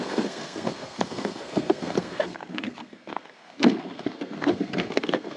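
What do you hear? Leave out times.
Footsteps crunching in snow: a dense run of crunches.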